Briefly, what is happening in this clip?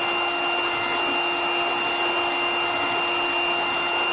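CNC router milling Styrodur extruded polystyrene foam with an extra-long R4 ball-nose cutter: a steady spindle whine over a continuous scraping hiss of the cutter in the foam, with a few fainter tones coming and going.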